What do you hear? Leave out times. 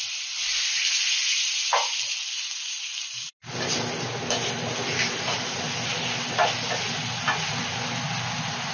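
Cubed lamb hitting a hot stainless steel skillet and sizzling loudly as it is stir-fried, with a few short clicks of a wooden spatula against the pan.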